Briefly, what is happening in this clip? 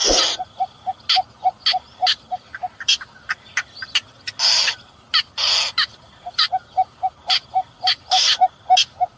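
Recorded bittern calls used as a night-netting lure (cò lép and cò lửa, the cinnamon bittern): many short, sharp calls repeated at uneven intervals.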